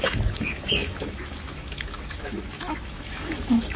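Husky puppies eating dry kibble from stainless steel bowls: scattered crunches and clicks of kibble and muzzles against the metal, with a few short low puppy noises.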